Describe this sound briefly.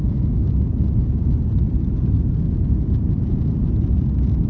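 Airbus A330-300 twin jet engines spooling up to takeoff thrust, heard inside the cabin.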